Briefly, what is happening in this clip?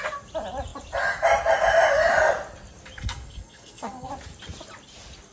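Chickens clucking as they forage on the ground.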